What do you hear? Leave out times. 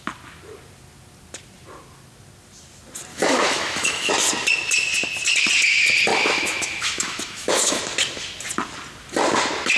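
Tennis rally on an indoor hard court: racket strikes on the ball and ball bounces, sharp and echoing in the hall, with sneakers squeaking on the court surface during the busiest stretch.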